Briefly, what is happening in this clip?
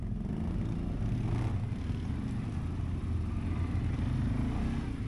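A CF Moto 520L ATV's single-cylinder engine running under load on a climb, its pitch rising and falling again and again as the throttle is worked on and off, with some knocks and rattles from the machine.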